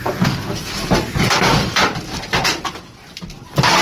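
Roofing shovel scraping and prying at the eave edge, with the soffit and fascia panels rattling and scraping as they tear loose and drop, and a louder clatter near the end. The panels come away far too easily, a sign they were barely fastened.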